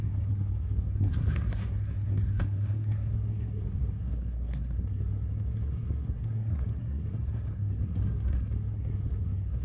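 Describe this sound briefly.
Pickup truck engine and tyres rumbling steadily on a rough dirt road, heard from inside the cab.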